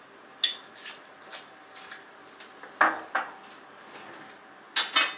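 Metal cookware and utensils clinking and knocking: a handful of separate sharp clinks, the loudest about three seconds in and again near the end.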